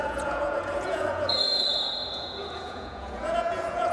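Men's voices shouting across a large, echoing wrestling hall during a bout, with the wrestlers' shoes thudding on the mat. A single high, steady tone sounds for about a second and a half in the middle.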